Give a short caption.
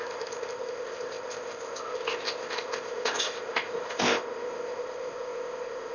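Steady electrical hum with one strong, even tone and fainter tones above it, broken by a few sharp clicks.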